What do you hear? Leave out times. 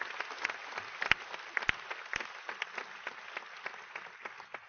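Audience applauding.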